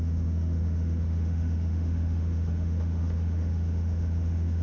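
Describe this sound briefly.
Helicopter engine and rotor running.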